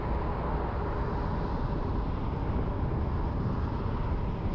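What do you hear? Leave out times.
Wind rushing over the microphone of a rider cruising downhill on an e-bike.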